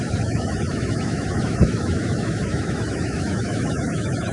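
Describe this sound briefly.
Pacific surf breaking and washing up the sand in a steady rush, with wind on the microphone.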